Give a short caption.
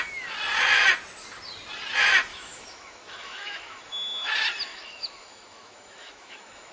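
Wild birds calling.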